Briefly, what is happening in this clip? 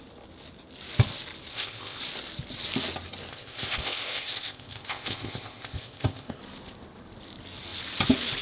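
Leafy radish tops rustling as hands handle a bunch of Korean radishes (dabal-mu) in a stainless steel bowl, with a few knocks.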